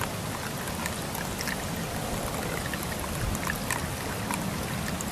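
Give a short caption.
Water trickling down the flower-shaped cups of a small solar-powered garden fountain into its basin, a steady splashing with scattered small drips.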